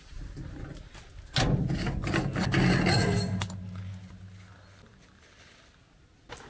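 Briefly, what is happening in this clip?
The Ural 375D truck's V8 petrol engine turning over briefly on the starter.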